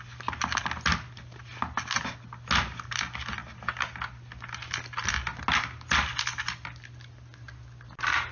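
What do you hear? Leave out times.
Plastic pieces of a Nina Ottosson Rainy Day food puzzle clicking and rattling in irregular bursts as a cat noses and paws at its lids and wheel. A few sharper knocks stand out.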